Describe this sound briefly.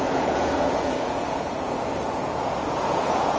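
East Rail Line electric multiple-unit train running along the track, a steady rumble of wheels on rail.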